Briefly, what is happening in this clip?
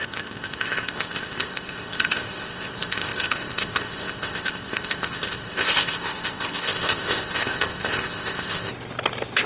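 Mostly quiet.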